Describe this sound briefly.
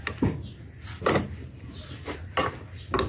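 Repeated light metallic clicks and clinks of a 14 mm open-end wrench being set on and turned against a motorcycle mirror's mounting nut as the mirror is unscrewed.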